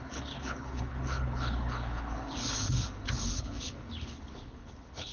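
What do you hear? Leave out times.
Pencil scratching across paper in short strokes as lines are drawn.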